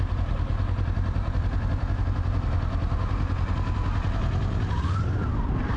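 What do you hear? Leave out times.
A Kawasaki Ninja 400 motorcycle riding along, with its engine drone under heavy wind noise.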